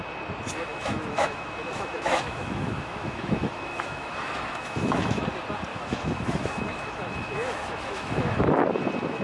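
Firefighting at a burning shed: a steady noisy rush under a constant high whine, with voices, a few sharp cracks and a louder burst of noise near the end.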